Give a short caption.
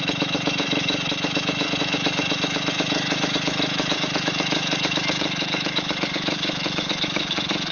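Griffon 125 motorcycle's single-cylinder engine idling steadily with a rapid, even firing beat.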